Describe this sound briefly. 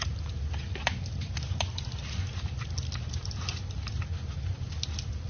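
Paper and scrapbooking materials being handled at close range: scattered small taps, crinkles and rustles at an irregular pace over a steady low hum.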